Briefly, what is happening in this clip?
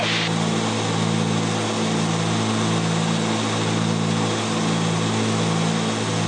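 Cessna 310's twin piston engines and propellers droning steadily in cruise-descent, heard inside the cabin, with a regular throbbing in the low drone.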